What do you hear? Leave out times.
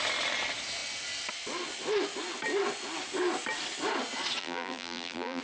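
Tool-work noises.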